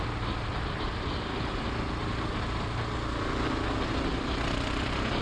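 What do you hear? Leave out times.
KTM 690's single-cylinder engine running steadily as the motorcycle is ridden.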